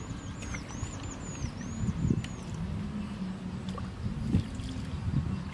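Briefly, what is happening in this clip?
Hands squeezing and rinsing sliced vegetables in water in a stainless steel bowl: wet squelching and trickling.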